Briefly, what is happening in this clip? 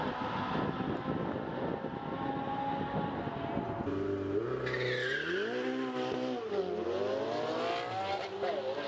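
Supercar engines accelerating hard down a drag strip, the pitch climbing steadily.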